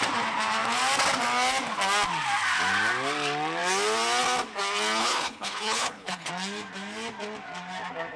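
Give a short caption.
Drift cars sliding on track: engines revving hard, the pitch rising and falling with every throttle stab and gear change, over steady tyre squeal.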